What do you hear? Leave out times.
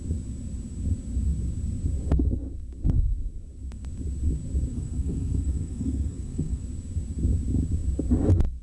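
Muffled low rumble of flowing water picked up by a submerged camera.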